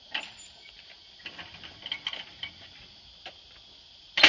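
Scattered light clicks and taps, then a loud clatter of knocks about four seconds in as a boarding step stand is moved and set against the aircraft's fuselage.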